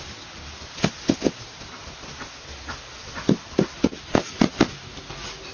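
Sharp thuds of earth being struck: three about a second in, then six more in quick succession about halfway through.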